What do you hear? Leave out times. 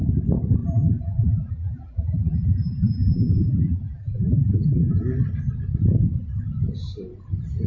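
A coin scraping the latex coating off a paper scratch-off lottery ticket on a table, in bursts of rapid rubbing strokes with short pauses.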